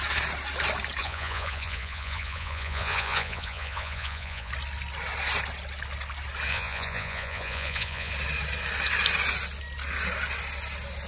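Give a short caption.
Shallow creek water trickling and babbling over rocks, with a few scattered knocks.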